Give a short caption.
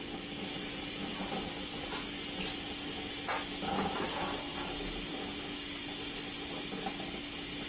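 Kitchen tap running steadily into a stainless steel sink.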